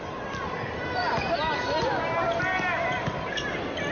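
Basketball sneakers squeaking on a hardwood court in short, rising-and-falling chirps, most of them between about one and three seconds in, with a few knocks of a dribbled ball, over steady arena crowd noise.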